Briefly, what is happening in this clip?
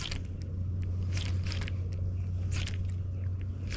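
Baitcasting reel being cranked during a retrieve.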